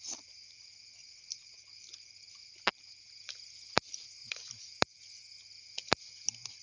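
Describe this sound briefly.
A steady, high-pitched chorus of night insects, crickets among them.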